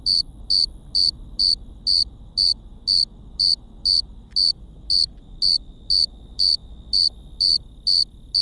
Lomas del Madrono, Lomas del Campestre, Gto., Mexico - Grillos cercanos en el cerro gordo.
Close to some crickets at Cerro Gordo in Leon, Guanajuato. Mexico.
I made this recording on April 18th, 2019, at 9:19 p.m.
I used a Tascam DR-05X with its built-in microphones and a Tascam WS-11 windshield.
Original Recording:
Type: Stereo
Cerca de algunos grillos en el Cerro Gordo en León, Guanajuato. México.
Esta grabación la hice el 18 de abril 2019 a las 21:19 horas.
Guanajuato, México